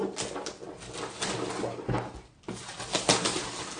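Tight-fitting cardboard lid of a board game box being worked off its base: a run of rubbing and scraping strokes of cardboard sliding on cardboard, with hands handling the box.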